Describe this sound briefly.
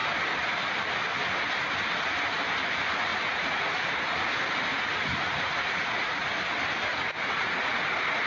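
Heavy monsoon rain falling on a flooded lawn and paving: a loud, steady, dense hiss of the downpour.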